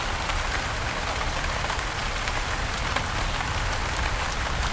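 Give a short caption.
Steady rain falling on the surfaces of a garden, a continuous hiss dotted with the ticks of single drops, over a low steady rumble.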